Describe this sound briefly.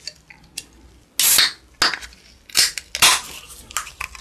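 A can of beer being handled and opened.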